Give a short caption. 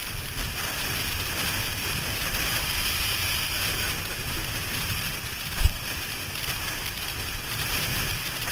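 Wind buffeting the microphone and water rushing under a windsurf board sailing fast over choppy water, with a few sharp thumps, the loudest late on.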